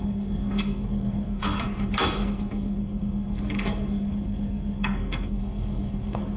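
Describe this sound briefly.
Steady low hum of the milling machine, with scattered clicks and knocks as the Haimer 3D sensor is handled in the spindle.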